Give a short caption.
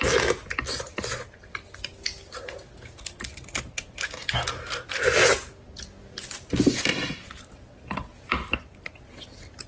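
Metal spoon clicking and scraping against beef marrow bones as marrow is scooped out, with three louder wet eating sounds of the marrow being taken into the mouth.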